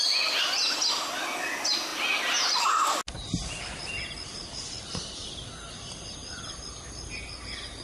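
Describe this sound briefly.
A dense chorus of forest birds, many overlapping chirps and whistles.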